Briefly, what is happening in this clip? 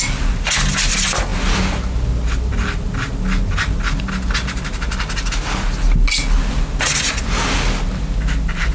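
Watercolour paintbrush stroking across paper, a run of faint scratchy brush strokes, with a few slightly louder strokes now and then.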